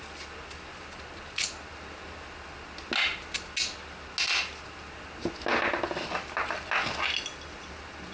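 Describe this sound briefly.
Plastic parts of a dismantled Makita cordless drill being handled: the housing shell, switch and brush holder plate click, knock and scrape as they are pulled apart and set on a wooden bench. The sounds come as scattered short clicks and brief scrapes.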